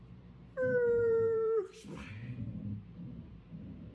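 A dog's short, high whine or howl: one held note about a second long that drops in pitch at the end, followed by a brief rustle.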